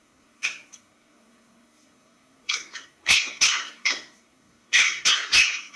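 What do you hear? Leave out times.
Small puppy yapping in short, high-pitched barks.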